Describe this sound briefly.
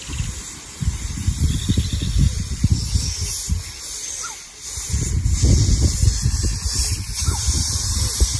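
Steady hiss of water spraying from sprinkler irrigation jets, with wind gusting on the microphone in uneven low rumbles.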